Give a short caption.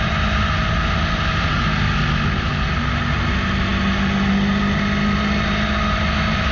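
Motorcycle engine running at low road speed, a steady drone that rises and falls a little in pitch, under a steady hiss of wind and road noise.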